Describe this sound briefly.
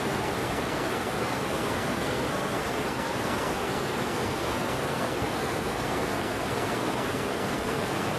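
Waterfall pouring, a steady, even rush of falling water.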